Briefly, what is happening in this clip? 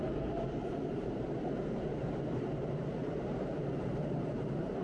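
Keikyu commuter train running along an underground station platform: a steady rumble of wheels and motors.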